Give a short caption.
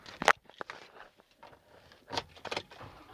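Handling knocks and clicks inside a pickup truck's cab.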